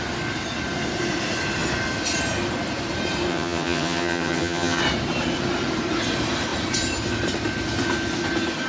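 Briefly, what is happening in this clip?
Union Pacific double-stack intermodal freight cars rolling past: a steady rumble and clatter of steel wheels on rail.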